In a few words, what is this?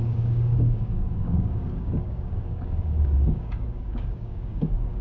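car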